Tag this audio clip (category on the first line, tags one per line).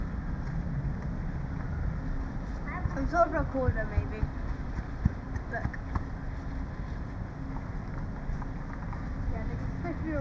Soundscapes > Nature
alice-holt-forest
data-to-sound
Dendrophone
soundscape